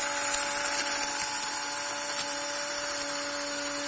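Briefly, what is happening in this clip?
Hamilton Beach electric blade coffee grinder running a timed coarse-grind cycle on coffee beans: a steady motor hum with the beans whirring against the blade.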